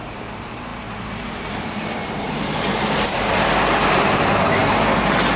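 A road vehicle passing by, its noise building over a couple of seconds, loudest about three and a half to four and a half seconds in, then fading near the end.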